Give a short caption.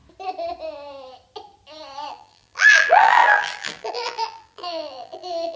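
A toddler girl's laughter.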